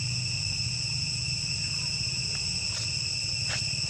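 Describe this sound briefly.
Steady, high-pitched chorus of insects ringing without a break, over a low steady rumble.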